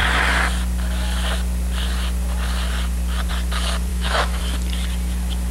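Short, faint scratchy strokes of a sketching stick drawing lines on a stretched canvas, one after another, the clearest about four seconds in, over a steady low electrical hum.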